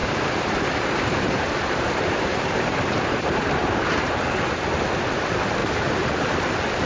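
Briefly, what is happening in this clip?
Steady rushing noise of rain and wind buffeting the microphone while moving along a wet road.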